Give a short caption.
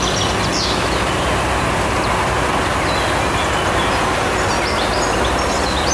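Steady low drone of river barges' diesel engines as a tanker barge and a dry-cargo barge pass on the Rhine, with small birds chirping again and again above it.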